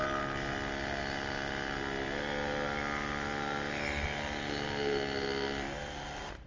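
DeWalt DCH133N cordless SDS-plus rotary hammer drilling into a concrete floor: a steady whirring hum that shifts in pitch about two and a half seconds in. It breaks off briefly near the end, then comes back louder.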